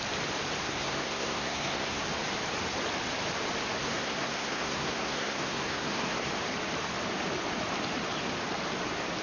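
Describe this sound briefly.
Small mountain waterfall running with a steady rushing noise, its flow low in the dry season.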